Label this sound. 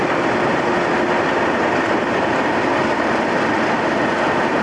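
diesel locomotive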